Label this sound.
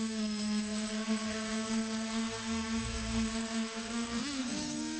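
drone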